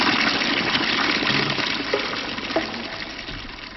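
A steady rushing noise, like running water, fading out gradually.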